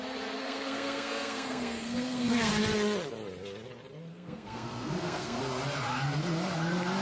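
Rally car engines at high revs. One car passes at full throttle about two and a half seconds in, its note dropping as it goes by. After a short lull, another car's engine revs up and down as it slides through a corner.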